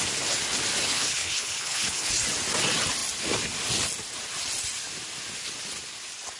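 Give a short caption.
Tall dry and green grass rustling and scraping against the phone as it is pushed through a dense clump, a loud crackling rustle.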